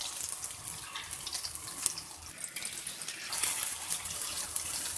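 Hot oil sizzling and crackling around egg-coated beef shami kababs shallow-frying on a tawa, with the sizzle swelling about three and a half seconds in as the kababs are turned with tongs.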